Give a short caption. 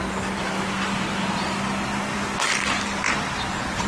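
A baseball smacks into leather catcher's gloves during a game of catch.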